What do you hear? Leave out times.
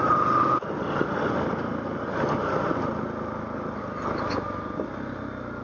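Adventure motorcycle's engine running as it is ridden along a dirt track.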